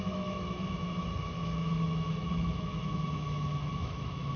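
Running sound of a JR Kyushu 813 series electric train from inside the motor car: the traction motor and inverter whine over a steady rumble of wheels on rail, the main whine slowly falling in pitch as the train slows. A brief click near the end.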